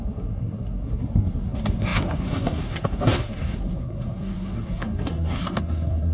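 A backpack zipper drawn in three short rasping strokes, about two seconds in, about three seconds in and near the end, over the low steady hum of a car cabin.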